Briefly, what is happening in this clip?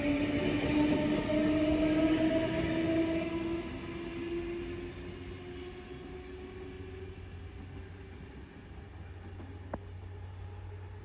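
NSW TrainLink V set double-deck intercity electric train moving off along the platform: its motor whine climbs slowly in pitch as it gathers speed, over the rumble of the carriages on the rails.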